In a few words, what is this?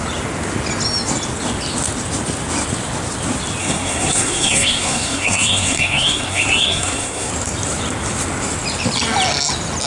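bird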